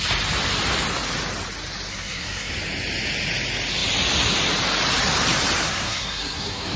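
Small waves breaking and washing up onto a sandy beach. The surf swells twice, once near the start and again in the middle.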